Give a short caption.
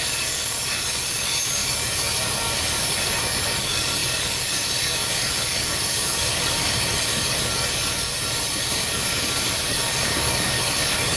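Loaded coal train's freight cars rolling steadily along the rails, wheels running with a constant high squeal over the rumble.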